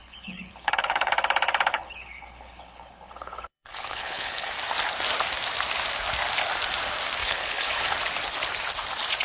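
A yellow-bellied sapsucker drums on tree bark in a fast, even roll lasting about a second. Then comes a steady crackling hiss full of tiny clicks.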